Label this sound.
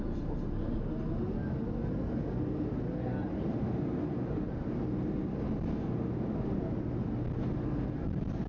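bus engine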